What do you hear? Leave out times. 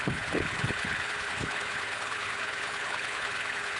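Toyota Tacoma pickup's warmed-up engine idling steadily, heard from beside the open engine bay.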